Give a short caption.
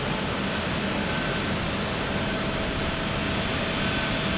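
Steady noise of an Airbus A350-900 and its pushback ground equipment on the apron.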